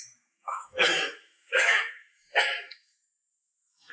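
An elderly man coughing hard, four short coughs in quick succession over about two seconds.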